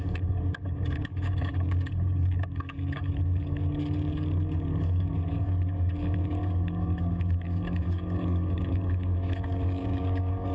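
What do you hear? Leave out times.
Rally car engine running steadily under load, heard from inside the cabin, with tyre noise from the gravel track.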